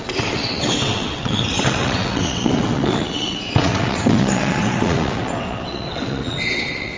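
Basketball bouncing on a hardwood gym floor during dribbling, with sneakers squeaking on the court as the player moves, about a dozen short squeaks in all.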